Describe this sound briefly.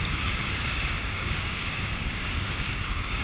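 Edges sliding and carving over groomed snow, a steady scraping hiss with wind rumble on the microphone.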